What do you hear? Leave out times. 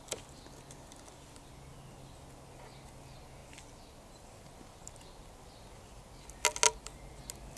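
Hands handling a clear acrylic headlight protector and double-sided Velcro pads: scattered small clicks and crackles, with a louder cluster of sharp clicks late on as the plastic is offered up to the headlight.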